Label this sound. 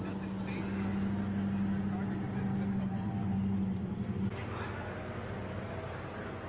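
car engine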